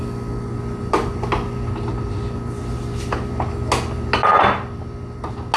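Clinks and knocks of a ceramic bowl and the Nespresso machine's plastic water tank being handled on a countertop, with a louder rattling clatter about four seconds in and a sharp knock near the end. A low steady hum runs underneath.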